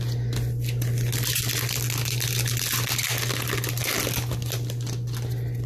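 Plastic-foil wrapper of a Magic: The Gathering booster pack crinkling and being torn open: a burst of crackly rustling and tearing starting about a second in and lasting about three seconds, with a sharp rip near the end of it.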